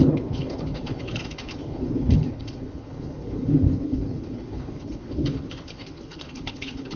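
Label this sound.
thunder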